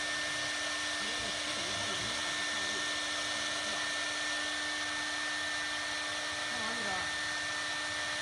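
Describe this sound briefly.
CNC wood router's spindle running with a steady high whine over a hiss as the bit cuts shapes out of a fibreboard sheet.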